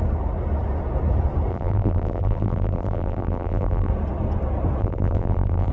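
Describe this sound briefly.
Steady low rumble of a car driving along a road, heard from inside the cabin.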